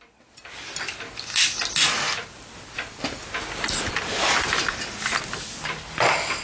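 Irregular knocks, clicks and scraping of things being handled, with louder clatters about one and a half, two and six seconds in.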